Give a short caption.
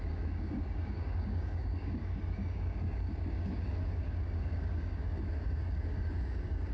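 CSX diesel locomotives running and rolling slowly past, with a steady low engine rumble, while the ex-Guilford 507 is added to the consist.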